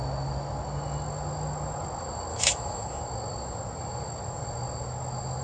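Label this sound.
camera shutter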